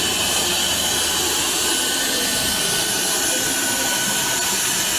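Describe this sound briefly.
Suction pump of a vacuum-pickup candy prize machine running, a steady rush of air as the suction cup holds a bag of jelly candy.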